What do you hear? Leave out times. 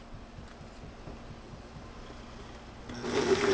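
A few light clicks and knocks.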